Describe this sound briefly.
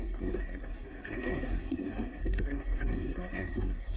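Choppy river water slapping and splashing against a boat's hull, with wind rumbling on the camera microphone, in an irregular, uneven wash.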